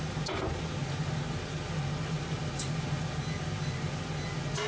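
Steady low hum of a running kitchen appliance, with a sharp knock about half a second in and a fainter click near the end.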